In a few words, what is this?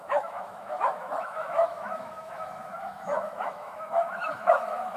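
dog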